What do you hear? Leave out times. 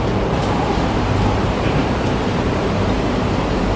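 Steady, even hiss of background noise picked up through an open microphone, with no voice over it.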